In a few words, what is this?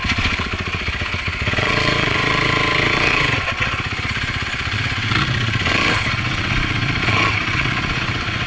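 dirt bike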